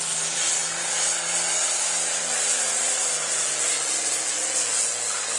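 John Deere Super Farm pulling tractor's turbocharged diesel engine running flat out under load while dragging a weight-transfer sled, with a dense hiss and rush over the engine note. The engine pitch holds steady, sags about four to five seconds in as the tractor bogs under the sled's load, then picks up slightly again.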